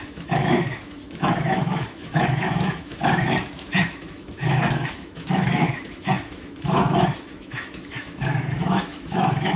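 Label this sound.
dog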